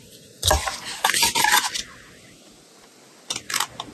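Scissors snipping through heavy cardstock, trimming box flaps at an angle: a few short, crisp cuts, with a quick run of snips in the first half and two more near the end.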